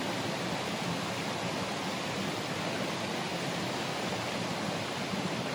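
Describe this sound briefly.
Ariake Falls waterfall: a steady, even rush of falling water that does not change.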